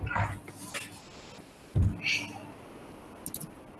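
A few computer mouse clicks and small handling noises over quiet room tone, with a soft thump about two seconds in and a pair of quick clicks near the end.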